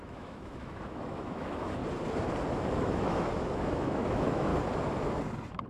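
Rushing noise of skiing downhill: wind buffeting the microphone mixed with skis sliding over snow, building up and then dropping away near the end.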